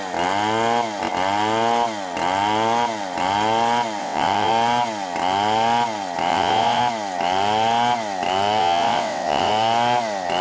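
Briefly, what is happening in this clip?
Two-stroke TECOGOLD chainsaw ripping a waru log lengthwise under load.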